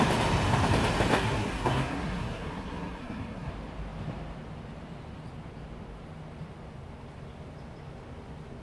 Next to the railway, Traffic sound, The train runs through
Zoom H2n MS+XY
Changhua County, Taiwan, 15 February 2017